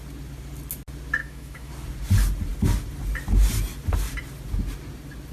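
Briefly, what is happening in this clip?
A daikon radish rubbed and wiped with a cloth on a wooden cutting board.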